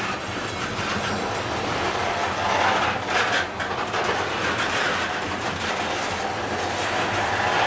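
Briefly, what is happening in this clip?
Covered hopper cars of a Norfolk Southern freight train rolling past on street-running track, with steady rolling noise from the steel wheels and irregular clacks and knocks as they pass over the rail joints.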